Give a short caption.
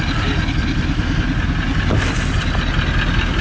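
A four-wheel-drive's engine idling steadily.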